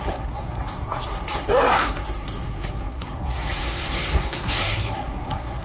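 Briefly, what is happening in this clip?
A Jindo dog eating soft tofu and licking the plate.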